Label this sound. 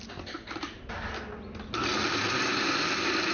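blender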